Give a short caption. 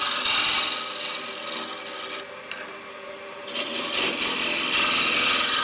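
Wood lathe spinning a spindle blank while a gouge cuts it round, a loud steady shaving hiss over the lathe motor's hum.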